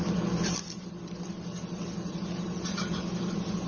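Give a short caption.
Metal spoon stirring and scooping lontong in chicken curry sauce in a ceramic bowl, with a few sharp clinks of the spoon against the bowl, over a steady low hum and hiss.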